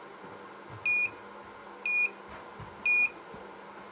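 Trimble CFX-750 GPS display beeping three times, about a second apart, short high-pitched beeps, each one confirming a press on a touchscreen calibration target.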